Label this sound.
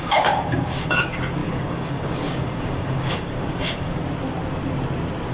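kitchen utensils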